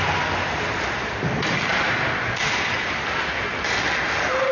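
Ice hockey arena ambience during play: a steady hall murmur with a few sharp clacks of sticks and puck on the ice, and a held voice-like call rising near the end.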